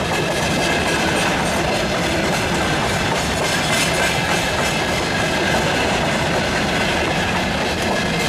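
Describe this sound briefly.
Freight train of covered hopper wagons rolling past at close range: a loud, steady rolling noise of steel wheels on the rails.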